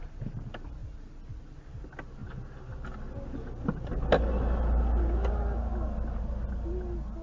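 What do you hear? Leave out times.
Dashcam audio inside a car just after a crash ahead.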